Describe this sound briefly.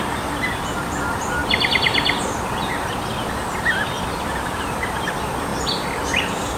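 European bee-eaters calling.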